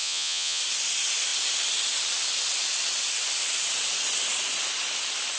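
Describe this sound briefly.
Steady, loud hiss of compressed air rushing through a pneumatic drum-top oil extractor as it pulls a vacuum on a 50-gallon metal drum to draw liquid in. The hiss cuts in suddenly.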